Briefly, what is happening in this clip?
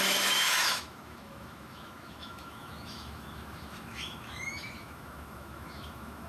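Cordless drill driving screws into a plywood platform, running in two goes.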